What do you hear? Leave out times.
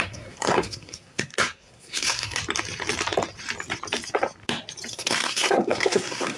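Dyed, reformed gym chalk blocks being crushed and crumbled by hand, with dense irregular crunching and crackling as the chalk snaps and its crumbs fall onto a pile of broken chalk.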